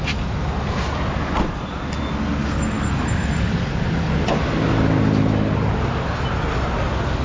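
Road traffic noise with a motor vehicle engine running close by, a steady low rumble. A sharp click comes nearly one and a half seconds in and a fainter one about halfway through.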